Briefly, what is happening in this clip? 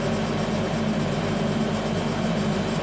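Steady low hum of a running machine.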